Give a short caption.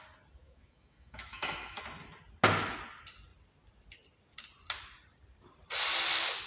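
Hand tools being handled at a metal tool trolley: two sharp clanks that ring on briefly, a few lighter clicks.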